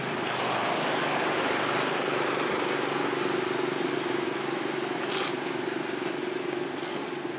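A steady motor hum with a low drone, growing a little louder about a second in and then slowly easing off.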